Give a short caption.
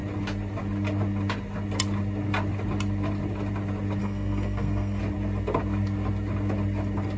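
Hoover DynamicNext washing machine's drum motor turning the drum during the main wash, a steady hum with frequent clicks and knocks from the wet laundry tumbling.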